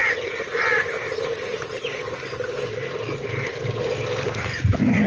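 Short bird calls, two louder ones in the first second and a few fainter ones after, over a faint steady hum.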